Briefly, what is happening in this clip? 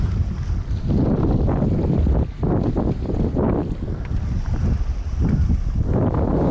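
Wind buffeting an action camera's microphone while a rider foils a stand-up paddleboard over choppy sea, with rushing water underneath. The rumble swells and drops in irregular gusts.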